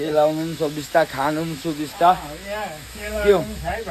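Food sizzling in a pan on a gas stove, faint under a man's talking.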